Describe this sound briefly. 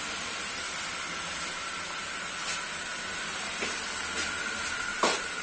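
Curry masala of chicken, potatoes and green chickpeas with tomatoes sizzling steadily in the cooking pot. A few light knocks come through.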